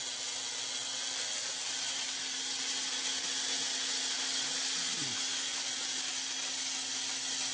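Lakhovsky multiple wave oscillator running at full power on battery and inverter, its spark gap giving a steady loud hiss over a low steady hum.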